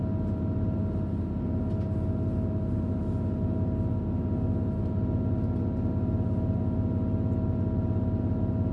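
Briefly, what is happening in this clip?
Regional train running, heard from inside: a steady drone with several humming tones over a low rumble.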